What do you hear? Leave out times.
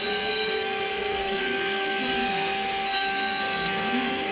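CNC router spindle running with a steady high whine while a half-inch round-nose cutter makes a finishing pass on a padauk ring.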